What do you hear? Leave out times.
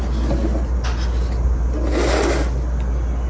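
Cardboard jewellery gift boxes being handled and opened: a few bursts of papery scraping and rustling as the lid slides off and is moved on the table, with light taps as the pieces are set down.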